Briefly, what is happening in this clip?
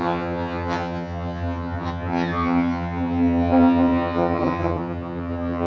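A motor vehicle's engine running.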